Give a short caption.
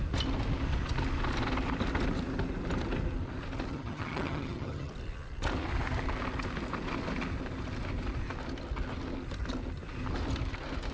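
Wind buffeting the action camera's microphone over the rumble and rattle of a GT Fury downhill mountain bike's knobby tyres rolling fast on hardpacked dirt. The noise breaks off briefly a few times.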